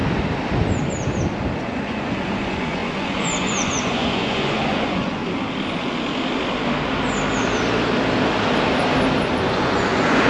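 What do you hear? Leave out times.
Car driving slowly through a village street.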